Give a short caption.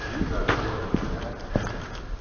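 Footsteps scuffing and crunching over a debris-strewn floor, irregular knocks and scrapes among handling noise from a camera carried on the move. Faint voices sit underneath.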